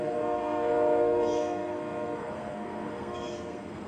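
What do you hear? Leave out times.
Freight train rolling steadily across a high steel trestle, heard from a distance.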